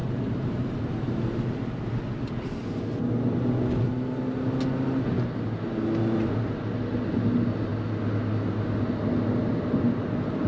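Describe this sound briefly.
Mini John Cooper Works GP (R53) supercharged 1.6-litre four-cylinder engine pulling steadily on the road.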